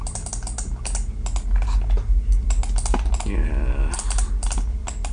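Irregular clicking of a computer keyboard and mouse while the software is worked, many small taps in quick succession over a low steady hum.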